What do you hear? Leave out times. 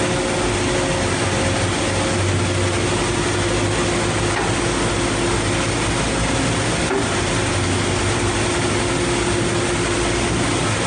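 Steady hum of ventilation and machinery in a factory hall.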